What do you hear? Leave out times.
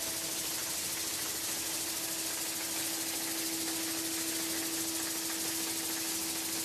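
Jeepine rotary bottle-cap compression moulding machine running: a steady hum under a constant hiss, with no change throughout.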